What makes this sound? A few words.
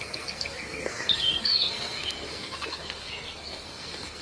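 goat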